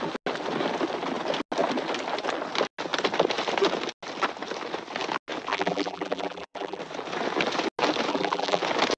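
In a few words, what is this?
hooves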